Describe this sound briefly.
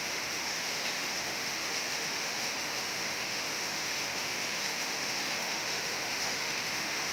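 Heavy rain falling steadily, an even, unbroken hiss of raindrops with no let-up or change.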